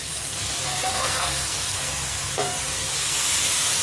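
Sizzling as cooked tinda (apple gourd) and chana dal are ladled into hot oil and fried masala in a steel kadhai and stirred with a metal ladle. The sizzle starts as the wet vegetable hits the oil and slowly grows louder. The ladle clinks sharply against the pan about two and a half seconds in.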